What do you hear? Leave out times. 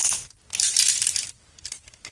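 A screwdriver turning and tightening the unused brass terminal screws on a 15-amp electrical outlet: a run of short, irregular scratchy clicks of metal on metal.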